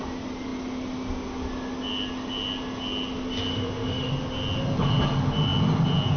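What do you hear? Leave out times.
Siemens S200 light-rail train arriving at a platform, its running tones falling in pitch.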